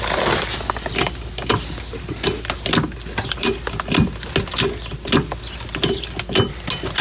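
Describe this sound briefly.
Hydraulic bottle jack being pumped as it lifts the mobile home's floor beam.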